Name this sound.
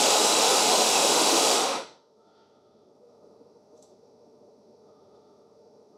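coffee grinder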